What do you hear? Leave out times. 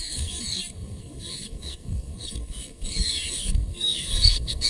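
Small birds chirping.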